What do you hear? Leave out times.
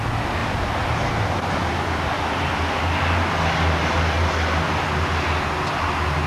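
Steady outdoor background rumble with a low hum, like nearby road traffic.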